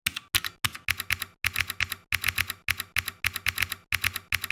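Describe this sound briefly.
Typing on a computer keyboard.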